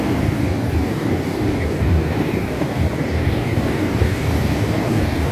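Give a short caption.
Waterfall: a steady, loud rush of water pouring over rock ledges, heaviest in the low range.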